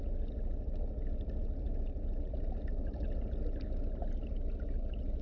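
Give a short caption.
Steady, muffled rush and churn of water heard underwater, from a camera submerged in a boat's live bait tank full of fusiliers.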